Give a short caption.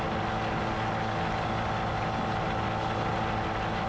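1999 Mercury 25 hp two-stroke outboard running steadily at speed, with the wake's water rushing behind the boat. The engine note holds an even pitch throughout.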